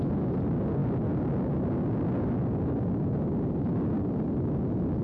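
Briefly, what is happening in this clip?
Moving road vehicle driving: steady engine and tyre rumble, with wind buffeting the microphone.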